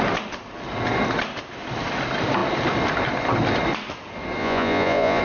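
Circular knitting machine running, its latch needles and cams clattering with dense rapid clicking that swells and eases every couple of seconds as the cylinder goes round.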